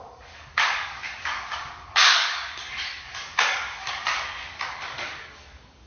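A series of irregular, sharp knocks and slaps, about a dozen, the loudest about two seconds in, each ringing briefly off the tiled room's hard walls and floor.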